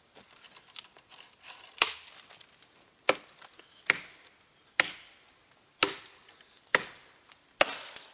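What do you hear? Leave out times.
Terävä Skrama 240 carbon-steel machete chopping into a conifer branch.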